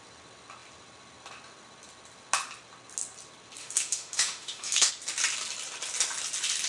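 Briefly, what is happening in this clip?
Stiff clear plastic cosmetic packaging being cut and pried open with scissors: irregular crinkling, snips and clicks in two scattered stretches.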